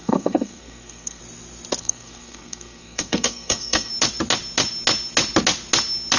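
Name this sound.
hand tool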